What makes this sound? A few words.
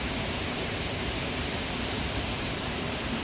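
noise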